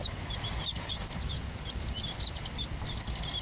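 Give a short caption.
King quail chicks peeping.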